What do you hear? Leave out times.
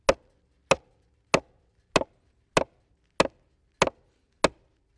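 A portable generator's engine running.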